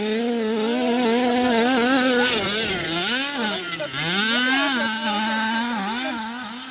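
Small two-stroke petrol engine of a 1/5-scale RC car revving hard. It holds high revs for about two seconds, then drops and climbs again several times as the throttle is eased and opened, and falls away near the end.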